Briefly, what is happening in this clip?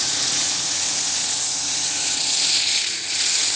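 Husqvarna 542RBS 42cc backpack brush cutter's two-stroke engine running at high revs, its pitch sagging and recovering several times as the 2.4 mm square nylon line bogs in thick, tall grass.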